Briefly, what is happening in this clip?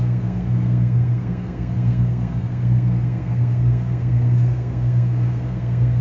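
A steady low machine hum.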